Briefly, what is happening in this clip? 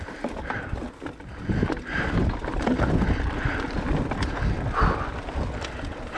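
Enduro mountain bike riding over a rocky trail: a steady clatter and rattle of the bike and tyres over loose rocks, with frequent knocks and a rumbling noise underneath.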